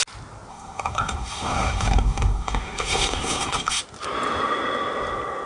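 Food frying and sizzling in a pan cuts off abruptly right at the start. After it come faint, light handling noises and two sharp clicks about three and a half seconds in, then a faint steady hiss near the end.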